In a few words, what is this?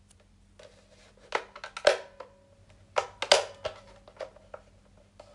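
radio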